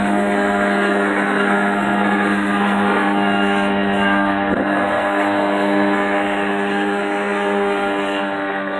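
Mosquito ultralight helicopter in flight, its Rotax 503 two-stroke twin engine and rotor heard from the ground as a steady engine note that fades slightly near the end as it flies off.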